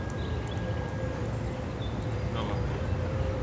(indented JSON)
{
  "title": "Parc des Arènes de Cimiez, Nice, France - Dog walkers and wood pigeons",
  "date": "2015-03-14 10:18:00",
  "description": "Dog walkers talking to their dogs, wood pigeons talking to each other, children kicking footballs in the distance.\nRecorded on Zoom H4n internal mics",
  "latitude": "43.72",
  "longitude": "7.28",
  "altitude": "111",
  "timezone": "Europe/Paris"
}